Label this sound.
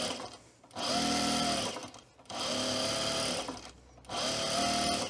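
sewing machine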